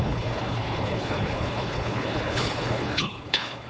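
Steady machine noise: a low hum under a broad rushing sound, with three short, sharp metallic clinks about two and a half to three and a half seconds in.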